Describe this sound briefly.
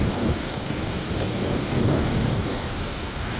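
Waterfall pouring into a plunge pool: a steady, deep rush of falling water that swells and eases in loudness.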